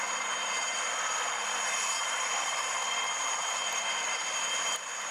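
IAR 330 Puma military helicopter flying low and close, loud and steady: rotor noise with the high, steady whine of its twin turboshaft engines. The level dips briefly about four and a half seconds in.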